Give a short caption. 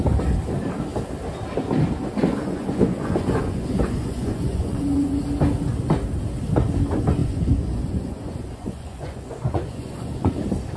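Steam-hauled passenger train heard from an open carriage window while under way: wheels running and clicking over rail joints.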